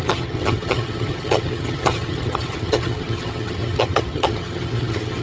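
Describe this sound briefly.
Kitchen knife dicing peeled tomatoes on a cutting board.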